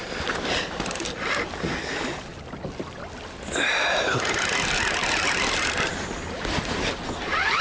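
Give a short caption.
Fishing reel being wound against a heavy fish from a kayak.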